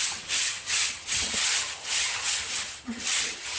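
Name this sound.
broom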